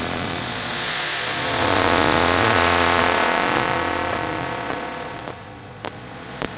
Rue de lOrme de Chamars, Besançon, France - Borne velocity - Arsenal
micro Elektrosluch 3+
Festival Bien urbain
Jérome Fino & Somaticae